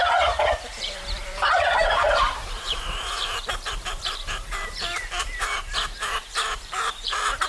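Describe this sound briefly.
A flock of chickens clucking with scattered short calls.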